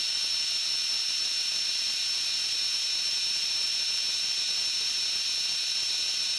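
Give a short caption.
Milling machine spindle running with an end mill facing a cast eccentric cap: a steady high-pitched whine over a hiss.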